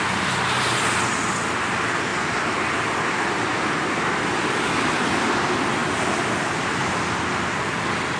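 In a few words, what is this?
traffic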